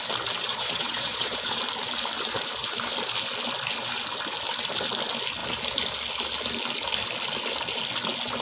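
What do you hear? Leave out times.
Water pouring from a spout into a garden fish pond, splashing steadily onto the surface.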